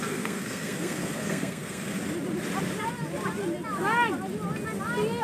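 Rice threshing machine running with a steady rushing noise as rice stalks are fed into it. Children's voices call out over it, mostly in the second half.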